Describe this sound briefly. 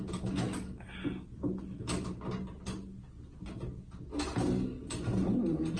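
Metal wire dish rack parts clinking, tapping and rattling as the rack is fitted together by hand: irregular knocks and clicks.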